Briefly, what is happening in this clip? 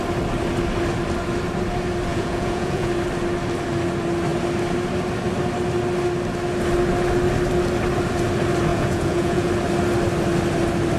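Heavy farm machinery running steadily, a constant engine tone over a broad mechanical noise.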